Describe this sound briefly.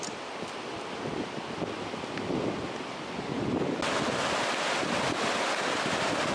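Wind buffeting the microphone outdoors.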